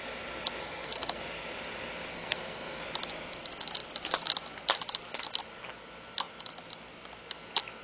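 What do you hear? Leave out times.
Trane outdoor air-conditioning condenser units running: a steady fan and compressor hum with a faint held tone.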